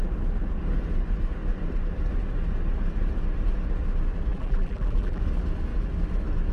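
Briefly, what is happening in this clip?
Steady low drone of a car driving at highway speed, heard from inside the cabin: tyre and road noise with engine hum, unchanging throughout.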